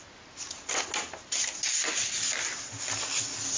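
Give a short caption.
Loose sheets of paper rustling and crackling as they are handled and flipped over by hand.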